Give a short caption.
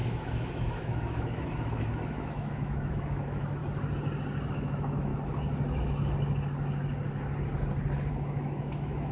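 Car running along a highway, heard from inside the cabin: a steady engine drone over tyre and road noise.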